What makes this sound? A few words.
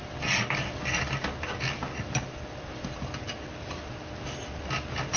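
test probes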